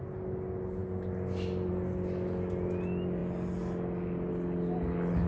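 A steady engine drone, a low hum with a few higher tones held over it, slowly growing louder.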